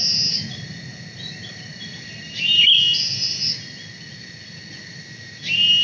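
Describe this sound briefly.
Cucak ranting lure call.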